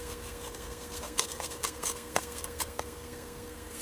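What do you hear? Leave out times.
Gloved hands firming gritty pebble potting mix around plants in a ceramic pot: scattered rustles, scrapes and small clicks of grit.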